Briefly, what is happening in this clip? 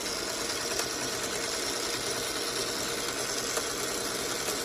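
Mint-green Singer Featherweight sewing machine running at a steady speed, stitching around a fabric appliqué shape.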